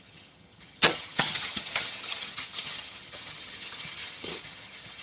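A bow shot: one sharp crack of the bowstring and arrow just under a second in, followed by deer crashing off through dry leaves in a quick run of rustling thuds that fades, with one more rustle about four seconds in.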